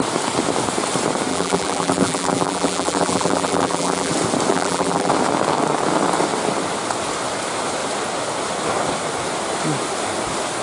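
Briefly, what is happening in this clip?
Rain falling steadily.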